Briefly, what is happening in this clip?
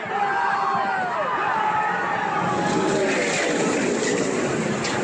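Spectators shouting.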